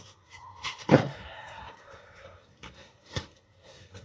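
A spring-loaded desoldering pump snaps as it fires, and a heavier knock follows about a second later. A rooster crows in the background.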